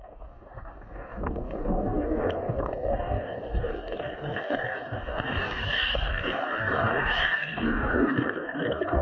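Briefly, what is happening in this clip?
Water sloshing and gurgling against a camera held at the surface, muffled whenever it dips under, with a swimmer's splashing strokes.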